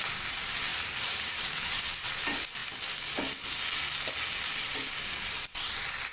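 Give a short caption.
Sliced onions sizzling steadily in hot oil in a non-stick pan as a wooden spatula stirs them, with a few brief scrapes and knocks against the pan. The onions are being sautéed and are just starting to wilt.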